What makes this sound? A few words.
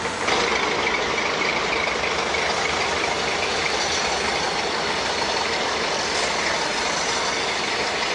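diesel locomotive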